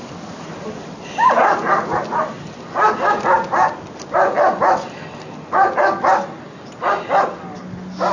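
A dog barking in short quick runs, starting a little under one and a half seconds in and repeating every second or so.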